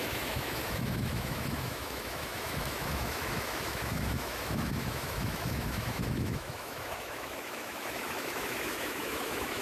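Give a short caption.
Shallow river water rushing and splashing through the gaps between granite stepping stones in a steady rush.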